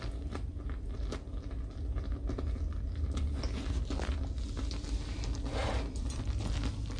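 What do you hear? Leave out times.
Apple jelly boiling hard in a small saucepan: sugary bubbling and crackling over a steady low hum.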